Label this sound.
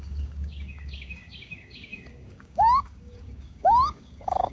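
raccoon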